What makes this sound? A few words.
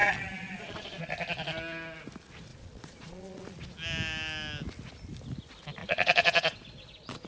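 sheep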